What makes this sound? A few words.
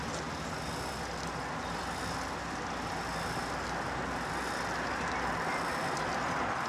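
wiper motor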